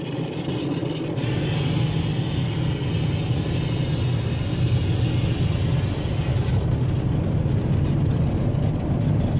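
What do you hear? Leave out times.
Automatic tunnel car wash heard from inside the car: water spray and foam pelting the windshield and body over a steady low rumble.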